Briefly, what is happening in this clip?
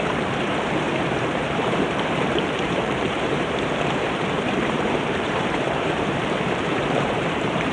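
Shallow mountain river rushing over rocks and small rapids, a steady splashing wash of water.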